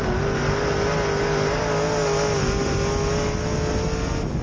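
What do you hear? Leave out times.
B-Modified dirt race car's engine heard from inside the cockpit at racing speed.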